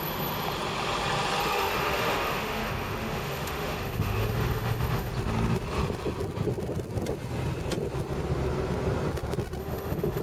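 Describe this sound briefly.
Road and traffic noise from a moving car, with a bus passing close alongside.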